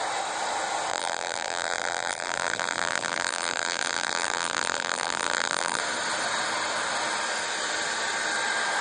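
Philips Salon Dry Control hair dryer running steadily with its fan blowing, working again after a repair to its power cable; it runs a little louder from about two seconds in.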